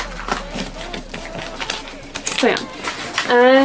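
Paper and sticker sheets being handled, with a run of light clicks and rustles. About three and a half seconds in, a woman makes a short voiced sound, the loudest thing here.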